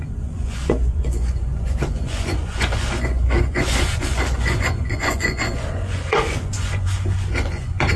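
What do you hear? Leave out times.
Putty knife scraping softened, stripper-bubbled paint off a painted wooden nightstand top in short repeated strokes.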